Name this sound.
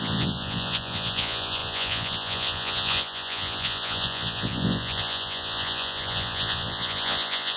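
dripping water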